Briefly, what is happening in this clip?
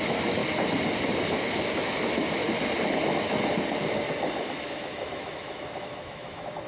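Freight train of red box wagons passing at speed, its wheels rumbling along the rails.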